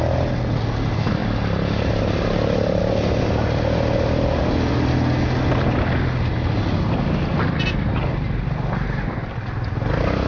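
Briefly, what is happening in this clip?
Yamaha motorcycle engine running under load up a rough gravel track, its note rising and falling with the throttle.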